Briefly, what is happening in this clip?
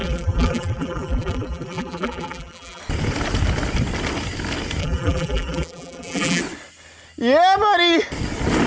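Mountain bike ridden fast down a dry, rocky dirt trail: steady wind on the camera microphone with tyre rumble and rattling over rocks and roots.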